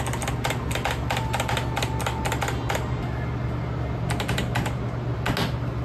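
Computer keyboard keys tapped quickly and repeatedly while the PC boots, the usual way of getting into the BIOS setup. There are two runs of clicks: one of about three seconds, then a pause, then a shorter one.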